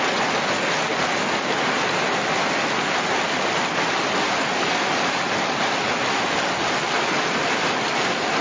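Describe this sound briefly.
Heavy hailstorm: hailstones pelting down in a steady, dense rush, heard through an open train window.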